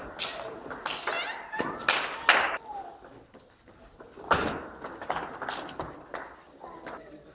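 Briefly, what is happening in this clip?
Table tennis being played in a sports hall: the ball clicks and taps off the bats and table in quick runs during rallies, with pauses between points.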